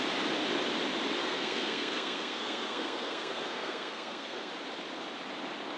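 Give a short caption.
Steady rushing noise of sea surf and wind, slowly swelling and easing.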